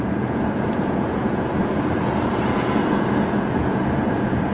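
Steady engine and tyre noise inside a moving car's cabin, with a low hum and no sudden events.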